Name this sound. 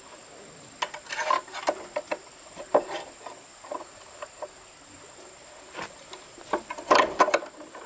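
knocking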